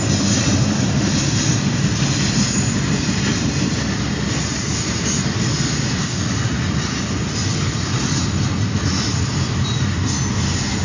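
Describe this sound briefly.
Double-stack container train's well cars rolling past: a steady rumble of steel wheels on rail with running clatter, and thin, high wheel squeals that come and go several times.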